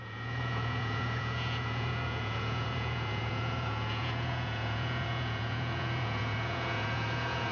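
J-79 military turbojet in a jet-powered ambulance running at idle: a steady whine over a low drone, with a high tone edging slightly upward.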